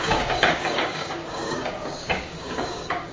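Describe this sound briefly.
Russell Newbery RD1 single-cylinder stationary diesel engine running down to a stop: its rhythmic knocking slows.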